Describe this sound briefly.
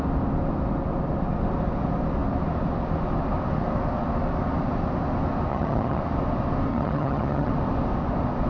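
Truck engine and road noise while driving: a steady drone held at an even pitch throughout.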